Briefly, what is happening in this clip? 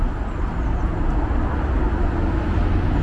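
Street traffic in a city.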